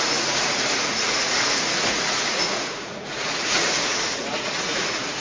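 An audience applauding in a hall, in two swells of clapping with a short dip a little past the middle.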